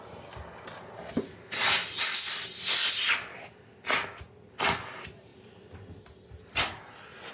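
Handling noises while a clogged central-vacuum hose is being cleared: about one and a half seconds in, a second or so of rustling and scraping, then three sharp clicks or knocks spread over the next few seconds.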